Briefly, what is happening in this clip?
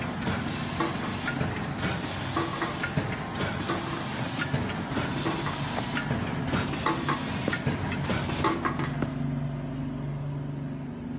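HT960 automatic pleated wrapping machine for round soaps running: a dense, continuous clatter of rapid mechanical clicks and knocks.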